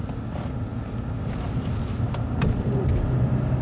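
A vehicle running: a steady low engine and road rumble, with two faint clicks a little past the middle.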